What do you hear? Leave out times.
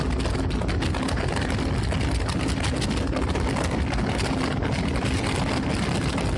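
Jet ski engine running steadily under way, heard from the handlebars under a loud, even rush of noise.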